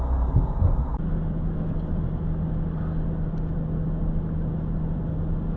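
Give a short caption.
Vehicle engine and road noise heard from inside the cab on dashcam recordings.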